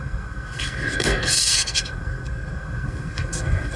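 An oracle card set down on a tabletop with a sharp tap about a second in, then slid briefly across the surface with a short rub.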